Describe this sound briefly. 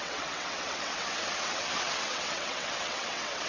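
Small waves breaking and washing onto the beach: a steady, even rushing noise.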